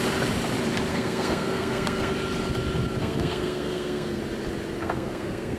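A Yanmar-powered motorboat runs at speed and pulls away. Its steady engine drone slowly fades against the hiss of the wake and wind on the microphone.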